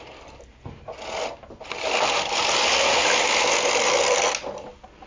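Singer knitting machine carriage pushed across the needle bed to knit a row, its needles running through the cams in a steady mechanical rasp for about three seconds. A few light clicks come before it.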